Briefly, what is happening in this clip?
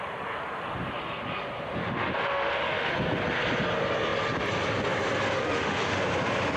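Boeing 737-800's twin CFM56 turbofan engines on landing approach flying low past.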